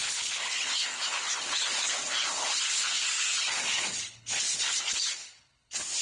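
Compressed air hissing from a Central Pneumatic telescoping blow gun as it blasts dirt out of a car's engine bay. The air is let off in long bursts, cutting out briefly twice near the end.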